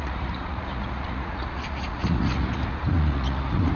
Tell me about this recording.
sitting in the Park, Pedestrian, Traffic Sound, A lot of people riding bicycles through, Birds singing, Distant drums, Tennis Sound, Binaural recordings, ( Proposal to turn up the volume ), Zoom H4n+ Soundman OKM II